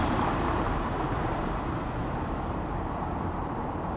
Berlin: Vermessungspunkt Friedelstraße / Maybachufer - Klangvermessung Kreuzkölln ::: 20.08.2010 ::: 01:25